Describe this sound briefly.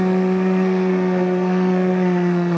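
Radio-controlled model airplane's small engine running steadily at high speed, heard from a camera on board.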